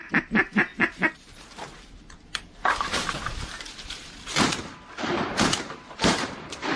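A quick run of about six duck quacks, then five sharp, loud cracks roughly a second apart in the second half, the loudest sounds here.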